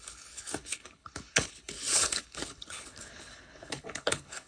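Cash envelopes and banknotes being handled: short rustles and small clicks as notes are taken out and moved between envelopes, with the longest rustle about halfway through.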